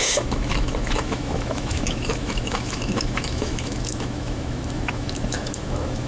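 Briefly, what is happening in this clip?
A person chewing and biting food close to the microphone, eating curry ramen with chopsticks: steady wet chewing with many small clicks and crunchy bites.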